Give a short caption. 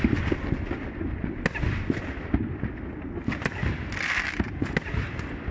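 Fireworks display.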